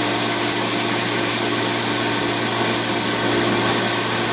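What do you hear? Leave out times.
Abrasive blast cabinet running: a steady hiss from the blast gun as it strips paint off a pressed-steel toy truck part, over a motor hum.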